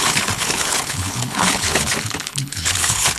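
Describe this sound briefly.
Foil-wrapped trading-card packs crinkling and rustling as they are lifted out of the box and stacked by hand, in irregular bursts.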